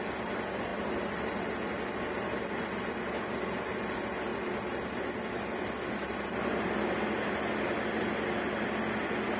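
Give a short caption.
Industrial band sawmill running steadily as its blade rips a large log lengthwise.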